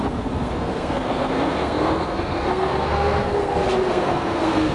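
Small boat's engine running steadily with a low rumble, its tone rising slowly and then easing off again.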